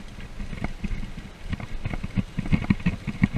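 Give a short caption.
Mountain bike rolling fast over a rough gravel road: a steady rumble with constant irregular bumps and rattling clicks from the bike.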